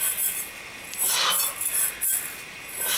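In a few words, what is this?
mace swing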